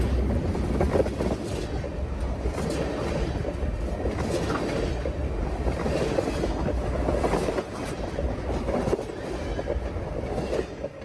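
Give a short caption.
Freight train cars rolling directly over a microphone lying between the rails.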